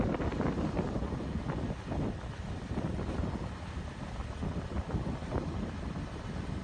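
Three-wheeled tempo (auto-rickshaw) driving along a road: a steady low rumble of motor and tyres, with irregular knocks and rattles and wind buffeting the microphone.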